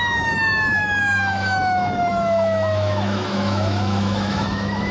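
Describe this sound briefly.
Fire truck sirens on an American LaFrance aerial ladder truck responding to a call.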